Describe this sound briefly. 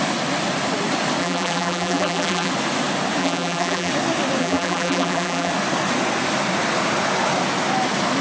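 Steady rush of a stream cascading down a rocky gorge.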